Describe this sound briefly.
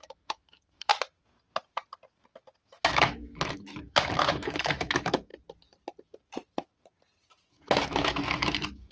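Small hard plastic toy kitchen pieces clattering and clicking against each other as hands rummage through a heap of them, in runs of quick clicks with short pauses between.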